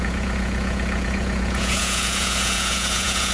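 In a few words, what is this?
angle grinder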